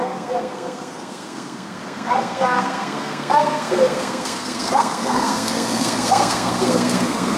Hayashi, Ritto, Shiga, Japan - Field Recording
Recycling collection truck loudspeaker announcing items that the truck will pick up: bicycles, motocycles, etc.
Ritto, Hayashi 県道11号線, 5 May 2014